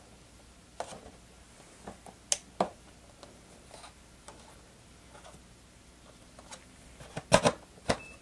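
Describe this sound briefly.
Scattered small clicks and knocks of the E-Flite PT-17 foam model biplane's wing strut parts being handled and worked into place.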